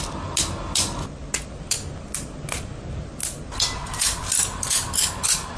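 A series of sharp clicks at uneven spacing, about sixteen in all, coming closer together in the last two seconds.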